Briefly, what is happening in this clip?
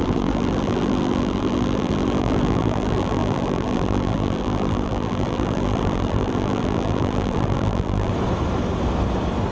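Keller Crono 110 scooter's small single-cylinder engine running at cruising speed under heavy wind rush on the microphone.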